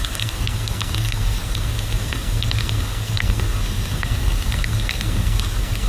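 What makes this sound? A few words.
water drops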